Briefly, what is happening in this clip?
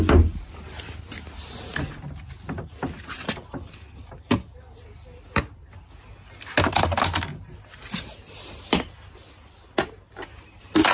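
Car hubcaps being handled, knocking and clattering against each other and the paving in a series of sharp knocks.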